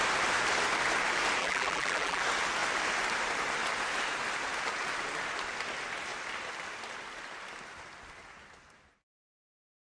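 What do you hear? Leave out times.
Concert-hall audience applauding.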